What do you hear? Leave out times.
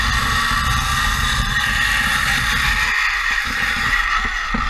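Zipline trolley pulleys running along a steel cable. A fainter whine early on and a few sharp knocks come first.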